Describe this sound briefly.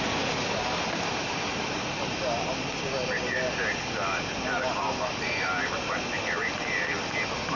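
Steady outdoor background rumble and hiss.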